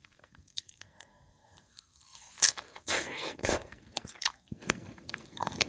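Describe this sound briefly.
Close-miked biting and chewing of a strawberry wrapped in edible gold leaf. Faint mouth clicks come first.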